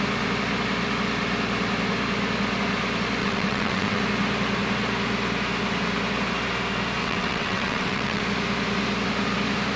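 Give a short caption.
Truck-mounted crane's diesel engine running.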